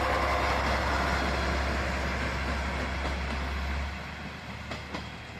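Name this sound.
diesel train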